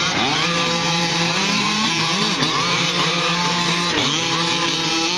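Several 1/5-scale gas RC trucks' small two-stroke engines racing together, each revving up and dropping back over and over as the trucks accelerate and slow through the turns.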